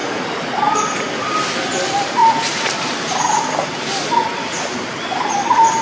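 Forest ambience of birds calling: short, high, falling chirps repeating about once a second, with lower short calls scattered between them over a steady background hiss.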